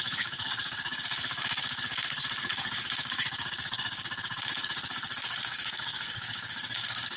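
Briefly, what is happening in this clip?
Wilesco D2 miniature steam engine running, its spring-loaded oscillating brass cylinder giving a faint, rapid, even ticking as the flywheel spins at speed.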